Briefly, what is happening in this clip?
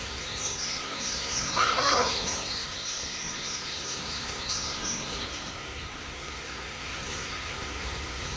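Countryside ambience of many small birds chirping and singing.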